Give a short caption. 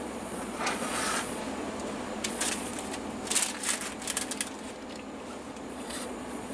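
Metal spring-release ice cream scoop scraping cookie dough from a mixing bowl and releasing it onto a parchment-lined baking sheet: scattered short clicks and brief scrapes over a steady low hiss.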